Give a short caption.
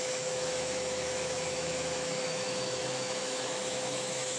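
Vacuum cleaner with a brush nozzle running steadily as it is drawn over a cat's fur, a constant hum over the rush of air.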